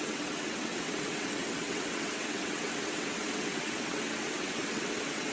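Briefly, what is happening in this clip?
Cold spray gun running: heated compressed air at 140 psi carrying silicon carbide powder out of the nozzle at supersonic speed, a loud steady hiss. It starts abruptly as the nozzle is switched on.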